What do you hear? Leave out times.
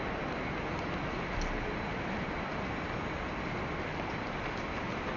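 Steady city street ambience: an even wash of traffic noise with no single vehicle standing out.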